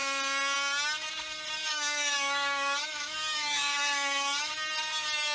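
Cordless drill boring into a wooden deck post: a steady, high motor whine that sags briefly in pitch a couple of times as the bit bites into the wood.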